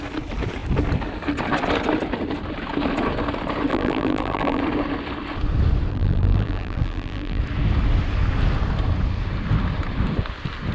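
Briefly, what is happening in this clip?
Wind buffeting the microphone in uneven low gusts over a steady rushing hiss.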